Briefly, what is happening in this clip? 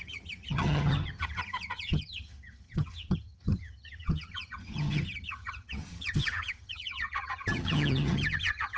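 A flock of chickens clucking, many short calls overlapping throughout.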